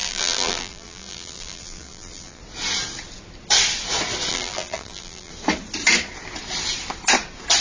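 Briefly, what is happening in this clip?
Dishes and utensils clinking and scraping at irregular intervals.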